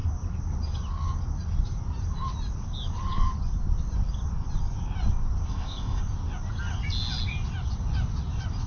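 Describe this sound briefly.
Wetland birds calling at intervals, including harsh caw-like calls and short chirps, over a steady low rumble.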